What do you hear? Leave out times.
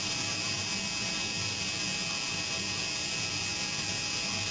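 DMU 5-axis CNC machining centre milling a metal workpiece. The spindle and cutter give a steady high-pitched whine over a constant cutting hiss.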